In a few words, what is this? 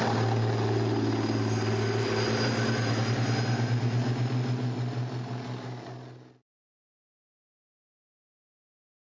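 tank engine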